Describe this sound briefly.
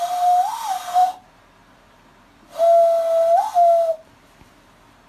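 Cupped-hand whistle.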